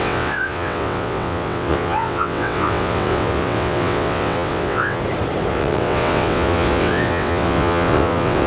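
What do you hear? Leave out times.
Steady wash of ocean waves and surf at the shoreline, with a few brief, faint high-pitched calls scattered over it.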